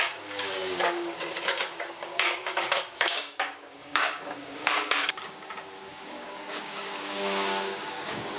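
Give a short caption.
Pine boards and hand tools (steel square, marking gauge, pencil) knocked, tapped and set down on a wooden workbench.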